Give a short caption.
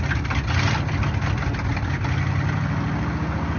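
Old Ford truck's engine turning over on the starter while the gas pedal is pumped.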